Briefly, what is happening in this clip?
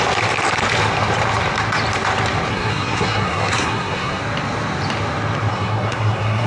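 A Hitachi Zaxis excavator's diesel engine runs steadily while its demolition grab tears into a bungalow's walls.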